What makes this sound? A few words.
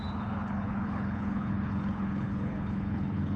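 engine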